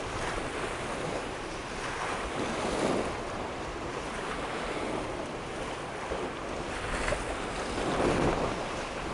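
Steady rush of wind and water along a Tornado catamaran under sail, with wind buffeting the microphone. It swells twice, loudest about eight and a half seconds in.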